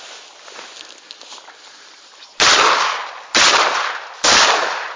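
Three shotgun shots fired at ducks, starting about two and a half seconds in and coming about a second apart. Each is a sharp crack that dies away over most of a second.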